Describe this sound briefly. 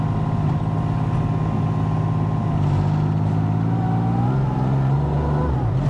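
Kubota R430 wheel loader's diesel engine running, heard from inside the cab. The engine note is steady.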